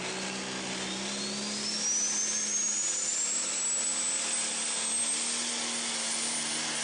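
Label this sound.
tractor engine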